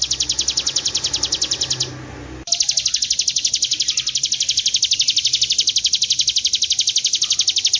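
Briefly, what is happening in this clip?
Ciblek gunung (a prinia) singing a long, rapid buzzing trill (ngebren) that goes on almost without a break.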